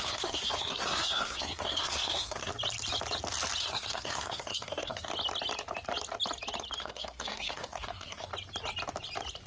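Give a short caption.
Domestic chicks cheeping while their beaks tap rapidly on a plastic basin as they peck up feed crumbs.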